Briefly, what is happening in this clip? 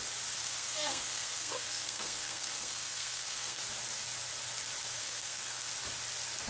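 Sliced bitter melon and egg sizzling in a frying pan on a gas stove, a steady hiss.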